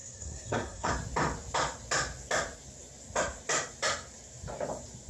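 Black Crayola wax crayon scratching across notebook paper on a table: a run of quick drawing strokes, about three a second with a short pause in the middle, then a few fainter strokes near the end.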